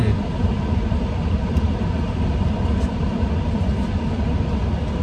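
Car idling, a steady low rumble heard from inside the cabin.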